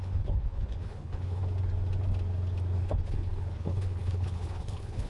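Off-road side-by-side vehicle's engine running with a steady low drone, with scattered short clicks and knocks over it.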